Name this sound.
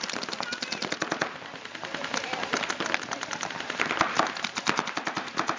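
paintball marker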